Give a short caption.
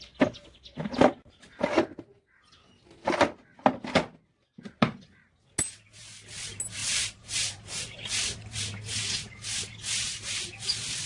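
Scattered knocks, taps and rubbing of a wooden tool box and its metal fittings being handled.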